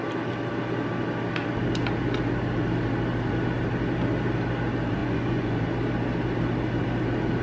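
Air fryer running as it preheats: a steady fan whir with a low hum that strengthens about a second in. A few light clicks from metal tongs against a bowl come near the start.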